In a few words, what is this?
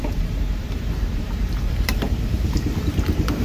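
motor vehicle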